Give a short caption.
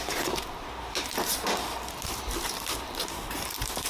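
A crushed cardboard box being cut open with a box cutter and its flaps pulled apart: irregular crackles, scrapes and sharp snaps of cardboard.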